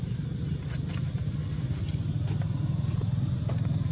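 Steady low rumble of outdoor background noise, with a few faint scattered clicks.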